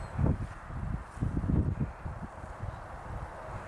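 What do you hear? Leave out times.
Wind buffeting the microphone: an uneven, gusty low rumble.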